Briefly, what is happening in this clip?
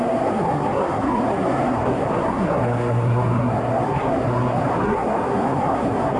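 Steady, even background rumble of vehicle traffic.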